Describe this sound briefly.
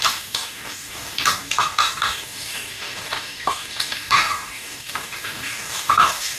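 Kitchen handling noise from an aluminium cooking pot and a plastic cup: irregular light knocks, clicks and scrapes as spice powder is tipped in and the pot is shifted. It starts a moment in.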